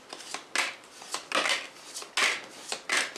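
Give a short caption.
A deck of tarot cards being shuffled by hand.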